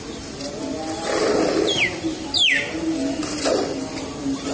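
Cow being milked by hand: milk squirting in hissing spurts into a steel bucket of frothy milk. A bird gives two quick, sharp whistles falling steeply in pitch a little past the middle.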